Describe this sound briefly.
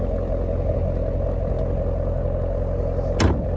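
Supercharged 6.2-litre LT4 V8 of a Corvette Z06 idling, heard from the exhaust.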